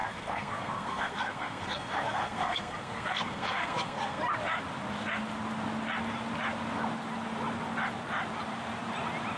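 Dogs barking and yipping in quick, irregular bursts, busiest in the first half. A steady low hum starts about halfway through.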